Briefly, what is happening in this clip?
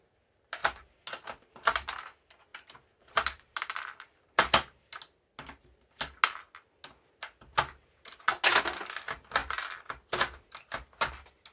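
Plastic keycaps being pried off a full-size computer keyboard and dropped onto the keyboard and tabletop: irregular clicks, snaps and light clattering in quick clusters with short pauses between them.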